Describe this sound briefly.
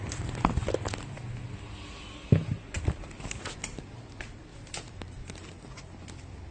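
An LG KG200 mobile phone being handled.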